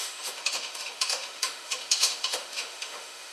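Irregular light clicks and scrapes from a steel car mudguard being handled and shifted on its stand. They die away about two and a half seconds in.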